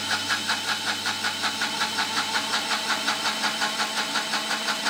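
Electric mixer grinder (mixie) running at full speed, blending mint leaves in its jar, with its lid held down by hand. Steady motor whir with a fast, even pulsing.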